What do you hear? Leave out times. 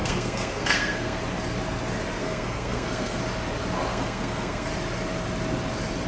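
City street ambience: a steady low hum of traffic, with a faint held tone and a few light clicks scattered through it.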